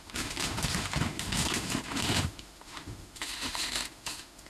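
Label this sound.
chip bag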